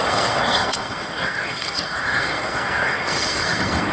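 A golf club strikes the ball from the grass in a flop shot: one short sharp click about a second in. Faint bird calls follow.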